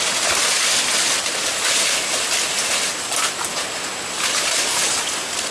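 Footsteps crunching through dry leaf litter and a body brushing through forest undergrowth, in irregular crunches and rustles, the loudest about half a second in and again near the end.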